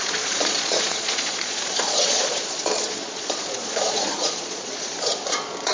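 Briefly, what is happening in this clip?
Chopped onions sizzling and crackling in hot oil in a pan, stirred with a steel ladle that scrapes and clicks against the pan now and then.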